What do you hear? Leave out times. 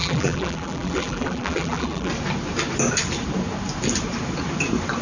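Fork tapping and scraping on a plate while eating: scattered light clicks.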